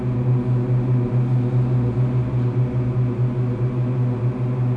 Ostviertel, Essen, Deutschland - essen, old synagogue, beverage dispenser resonance
Im seitlichen Vorraum zur Haupthalle der Synagoge. Eine Ansammlung von Getränkeautomaten. Der Klang der Kühlaggregate und der Lüftung der Automaten.
Projekt - Stadtklang//: Hörorte - topographic field recordings and social ambiences